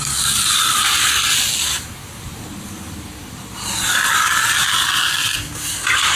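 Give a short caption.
Pencil drawn along the edge of a short MDF spacer strip on a painted wall.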